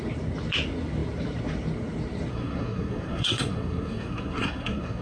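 Sharp plastic clicks as acrylic paint bottles are handled: one snap about a second in, a louder double snap past halfway, then a few fainter ticks.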